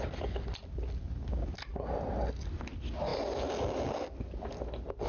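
Close-up eating sounds of kimchi ramen noodles: chewing at first, then three loud slurps of noodles, the longest about halfway through.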